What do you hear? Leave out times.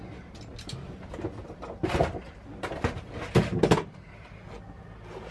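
Irregular handling noise of tools and wiring parts: rustling with scattered knocks and clicks.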